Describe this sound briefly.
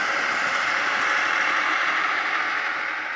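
A passing train.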